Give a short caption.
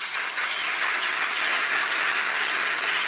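Audience applauding.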